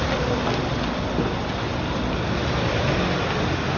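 A car driving past, its engine and tyres giving a steady sound.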